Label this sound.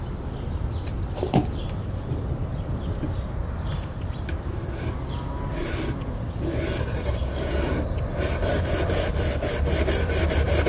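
brush scrubbing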